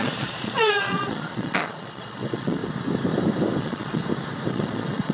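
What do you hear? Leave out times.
An engine running steadily at the well site.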